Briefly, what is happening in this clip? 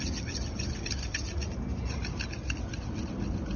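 A black Arkansas sharpening stone rubbed by hand along a steel axe edge.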